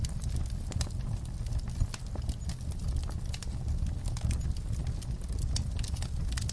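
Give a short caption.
Logs burning in a wood fireplace.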